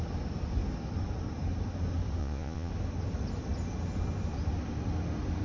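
Steady road noise of a moving minivan heard from inside the cabin: an even, low tyre and engine rumble.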